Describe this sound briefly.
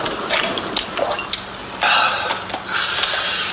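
A person breathing in a quiet room: faint small clicks and rustles.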